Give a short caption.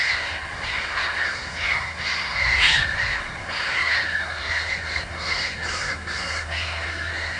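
Many gulls calling at once: a dense, unbroken chatter of overlapping harsh calls.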